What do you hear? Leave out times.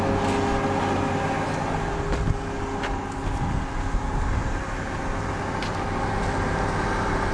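Diesel engine of a Case 821F wheel loader idling steadily, with a few light knocks.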